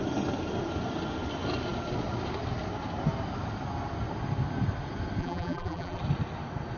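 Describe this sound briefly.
Union Pacific hi-rail pickup truck running on the rails past the listener.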